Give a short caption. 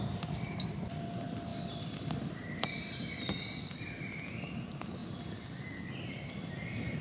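Wood campfire burning with a low steady rush and a handful of sharp crackles and pops.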